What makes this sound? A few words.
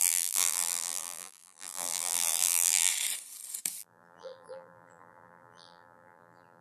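animal call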